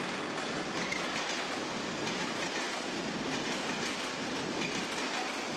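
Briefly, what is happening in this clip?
Loaded steel wagons rolling through a station, wheels clattering over the rail joints.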